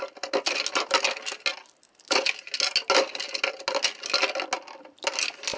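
Small rocks being swished by hand in water in a glass bowl, clinking and scraping against the glass in three spells of a couple of seconds each.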